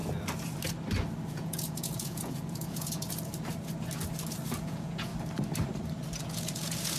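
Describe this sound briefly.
Light rustling and crinkling of aluminium foil as hands stuff and handle a whole fish lying on it, with a few sharp taps.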